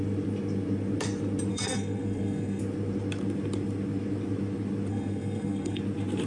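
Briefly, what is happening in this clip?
Steady low hum of a running kitchen appliance, with a few clinks of dishes and utensils.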